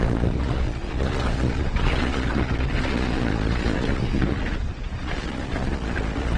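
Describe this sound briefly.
Wind rushing over the camera microphone as a mountain bike rolls fast down a dirt trail, with tyre noise and frequent knocks and rattles as the bike jolts over bumps.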